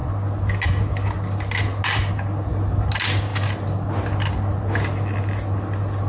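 A small toy car being handled and set down on a tiled floor: scattered light clicks, with two sharper knocks about one and a half and two and a half seconds in.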